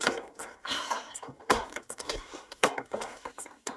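Badminton rackets hitting shuttlecocks, and shuttlecocks knocking against a plastic cup and a TV set. An irregular string of sharp knocks and thunks, the loudest about one and a half seconds in.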